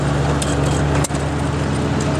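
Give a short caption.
Small antique flywheel gas engines running.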